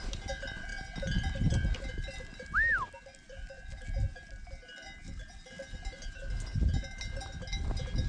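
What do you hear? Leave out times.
Bells on a grazing flock of sheep and goats, many of them clinking and ringing at different pitches as the animals move.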